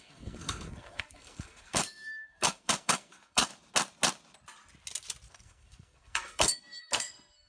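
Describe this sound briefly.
Rapid strings of pistol shots, with hit steel targets ringing after many of them.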